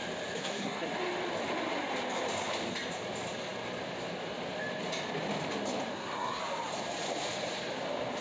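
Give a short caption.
Steady, loud mechanical rumble with rattling clatter and scattered clicks.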